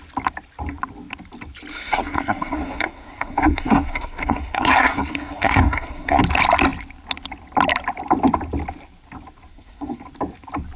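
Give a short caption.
Lake water lapping and slapping against a kayak hull right at the microphone, with many small sharp splashes and drips.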